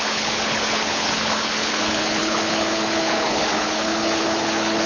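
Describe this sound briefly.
Electric motor and propeller of a Mako foam flying wing running in flight, recorded onboard: a steady motor drone with a very high whine that rises and falls several times, over a loud rush of air noise.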